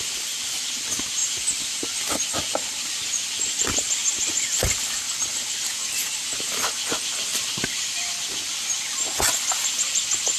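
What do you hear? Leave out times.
Hoe chopping into wet clay soil.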